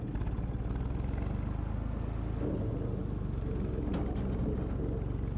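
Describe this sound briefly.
Ford 3600 tractor engine running steadily as the tractor drives.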